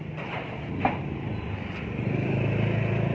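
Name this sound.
engine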